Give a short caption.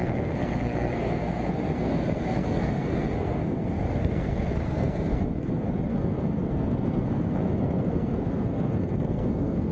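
Paramotor engine and propeller running steadily in flight.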